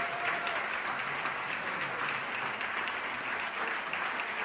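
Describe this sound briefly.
Audience applauding steadily.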